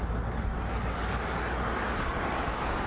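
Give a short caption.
EMD SW1500 switcher locomotive running as it moves slowly with a short cut of boxcars: a steady low diesel rumble mixed with wind on the microphone.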